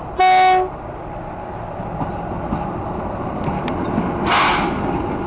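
SP42 diesel locomotive sounding one short horn blast, then its diesel engine running as it passes close by, with a brief hiss about four and a half seconds in.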